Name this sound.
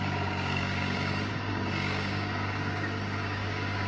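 tractor engine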